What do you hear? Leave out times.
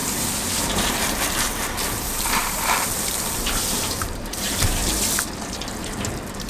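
Garden hose spray nozzle hissing as it sprays water over a freshly scaled fish and a wooden cutting board, rinsing off the loose scales.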